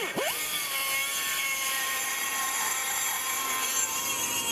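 Pneumatic die grinder with a carbide burr running at high speed, grinding into a polished aluminum carburetor hat: a steady high whine whose pitch drops briefly and climbs back a moment in. The burr is clogged with aluminum, which makes it cut less well.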